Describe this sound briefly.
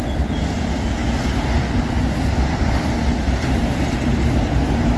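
Steady low rumble of road vehicles crossing the line as a grain train's wagons roll away.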